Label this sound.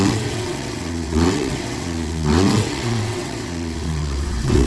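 car engine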